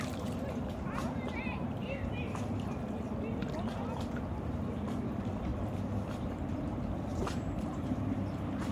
Zürich, Mythenquai, Schweiz - Sonntag morgen
Kleine Wellen, Lienenflugzeug, Kinder, Eltern, Kirchengeläut.